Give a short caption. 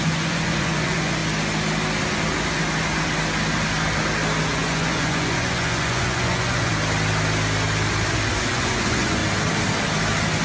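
Leisuwash 360 touchless car wash spraying a car with high-pressure water: a steady hiss of spray over the hum of the pump motor.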